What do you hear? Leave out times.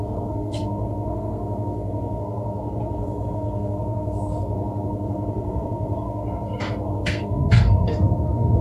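Bombardier NGT6 low-floor tram standing with a steady electrical hum.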